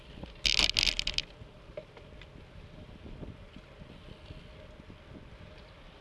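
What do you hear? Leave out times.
Wind buffeting the microphone of a camera on a moving road bicycle, a steady low rumble.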